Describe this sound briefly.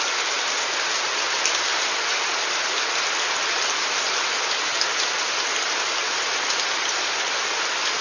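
Steady rain falling.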